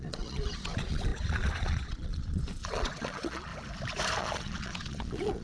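Wind rumbling on the microphone and water moving around a bass boat while a hooked bass is brought in, with brief splashes about two and a half seconds in and again around four seconds in.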